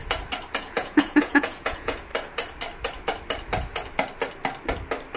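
Eggs and oil being beaten to a foam by hand in a steel bowl: a utensil clicks against the bowl in a fast, even rhythm, about six strokes a second.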